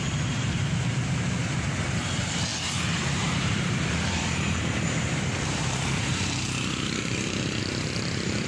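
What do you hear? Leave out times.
Steady street traffic at close range: the engines of a medium bus, motorcycles and cars running as they move slowly past, over continuous tyre and road noise.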